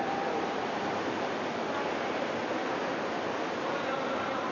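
Steady wash of splashing water from swimmers racing in an indoor pool, echoing in the hall.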